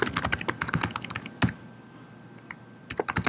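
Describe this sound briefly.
Typing on a computer keyboard: quick runs of key clicks.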